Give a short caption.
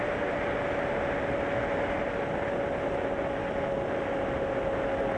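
Mini Drak FPV flying wing's electric motor and propeller whining steadily, heard from on board with wind rushing over the airframe.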